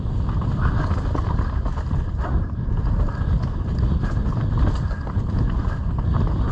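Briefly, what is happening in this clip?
Mountain bike descending a dirt forest trail: tyres rolling over dirt, roots and rocks, with a steady run of small rattles and knocks from the bike over the bumps and wind rush on the microphone.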